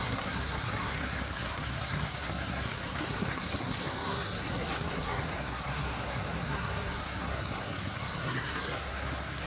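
A 4x4 truck's engine idling steadily, low and even, with faint crowd chatter behind it.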